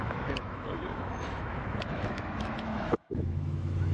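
Steady outdoor road-traffic noise with a few faint clicks. About three seconds in it drops out briefly, then a low steady hum follows.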